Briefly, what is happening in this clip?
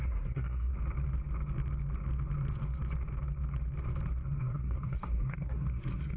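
Mountain bike riding over a dirt trail, heard through a camera mounted on the bike: a loud, steady rumble of wind and tyre vibration on the microphone.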